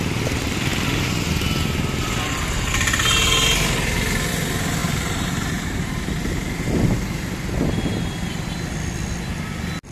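Steady road traffic: motorcycles and auto-rickshaws running past, with a brief high tone about three seconds in. The sound drops out for an instant near the end.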